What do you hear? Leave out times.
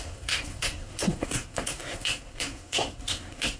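Rapid finger snapping.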